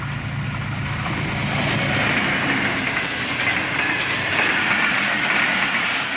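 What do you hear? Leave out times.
Passenger express train passing close by.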